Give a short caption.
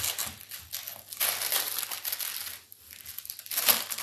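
Crinkle-filled plush squirrel toy crackling and rustling as a husky chews and shakes it in its mouth.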